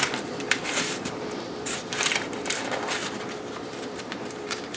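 Clear plastic vacuum-sealer bag rustling and crinkling in short, scattered bursts as a hand opens it out on a countertop, over a faint steady hum.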